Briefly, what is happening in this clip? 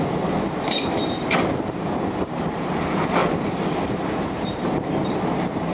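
Steady, loud rumble and rattle of a beam trawler's engine and working machinery.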